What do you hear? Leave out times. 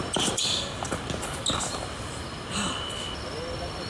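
Tennis balls struck by racquets and bouncing on a hard court during a point.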